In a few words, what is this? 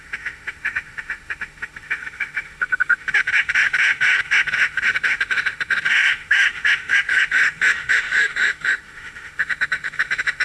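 ducks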